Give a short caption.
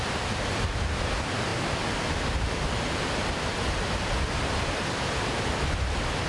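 Water rushing through the open spillway gates of the Lake Conroe dam during a flood release: a loud, steady roar of white water.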